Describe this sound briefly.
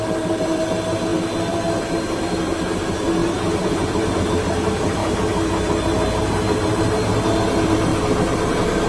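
Hoover H-wash 300 Plus washing machine's inverter motor turning the drum.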